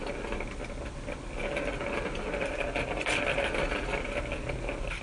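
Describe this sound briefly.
Skateboard wheels rolling over a paved road, a steady rattling rumble broken by a few sharp clacks.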